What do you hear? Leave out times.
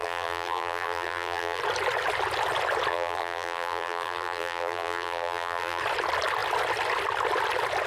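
Water steadily trickling and splashing into a tub of fish, a constant run of small splashes without a break.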